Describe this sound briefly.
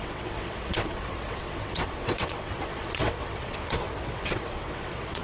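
Wooden jigsaw puzzle pieces clicking and tapping as they are picked up, sorted and fitted, in scattered irregular clicks.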